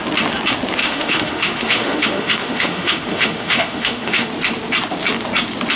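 Burrell showman's steam engine running, its exhaust beating sharply and steadily at about three beats a second over a steady hiss.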